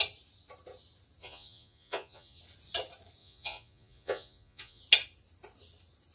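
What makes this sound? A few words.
wok utensils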